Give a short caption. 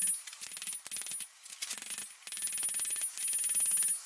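Hand hammer striking red-hot steel on an anvil in a long run of ringing metal blows.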